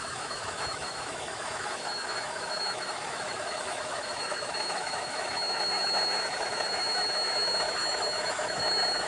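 Cordless drill running steadily with its trigger clamped, spinning a long flexible drive shaft made of plastic-covered spring net-curtain wire: a constant high whine over a dense whirring noise.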